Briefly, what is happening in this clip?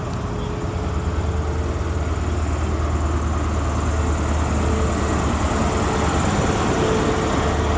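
Class 43 HST diesel power car pulling away from the platform under power.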